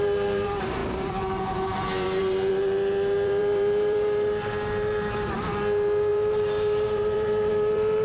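Nova NP 03 CN sports prototype's engine pulling hard at high revs, its pitch climbing slowly, with short breaks about half a second in and about five and a half seconds in that fit quick gearshifts. Wind rushes past the open cockpit underneath.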